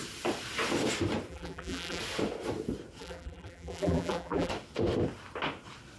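Cardboard packaging being handled: a printed card sleeve scraping as it is slid off a cardboard box, then a few short knocks of the box against a glass tabletop.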